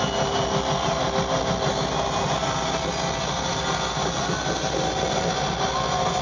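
Loud, steady roar of an arena rock-concert crowd, recorded distorted, with a few thin high whistles gliding over it.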